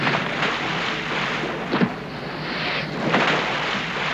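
Open-sea wash: waves splashing and wind on the microphone, with a few louder splashing surges.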